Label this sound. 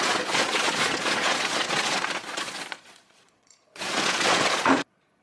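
plastic bag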